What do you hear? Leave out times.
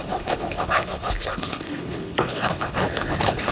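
A hand rubbing over the plastic carrier film of a rub-on furniture transfer, pressing the design onto a painted wood board: faint, scratchy rubbing with a few sharp ticks.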